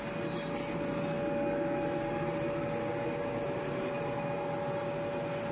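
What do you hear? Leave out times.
Wood and rice husk pellet mill running under load, pressing husk into pellets.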